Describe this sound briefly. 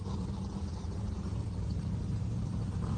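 Two drag-racing cars idling with a steady low engine rumble at the starting line.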